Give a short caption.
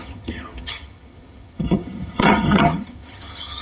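Workshop handling noises.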